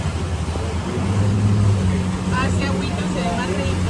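Small boat's engine running with a steady low hum under a wash of wind and water noise. Voices talk briefly past the middle.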